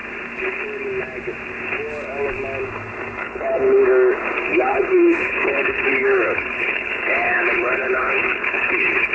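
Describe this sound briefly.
Icom IC-705 transceiver receiving single-sideband voice on the 10-metre band: thin, band-limited speech from distant stations over a steady hiss of band noise, which the operator puts down to interference from his off-grid solar setup.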